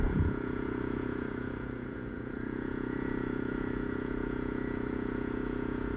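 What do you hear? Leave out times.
ATV engine running while riding a dirt trail, its note getting louder under throttle for two long stretches and easing off in between.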